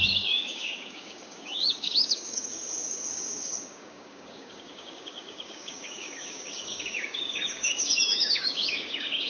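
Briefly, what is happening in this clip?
Wild birds singing and calling: a busy mix of quick chirps, trills and whistled notes.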